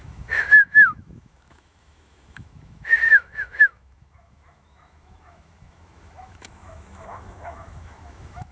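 Pomeranian puppy giving short high-pitched yips, each ending in a downward hook: two about half a second in, then three more around three seconds in.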